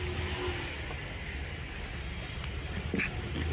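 Steady low background rumble, with one short light knock about two and a half seconds in.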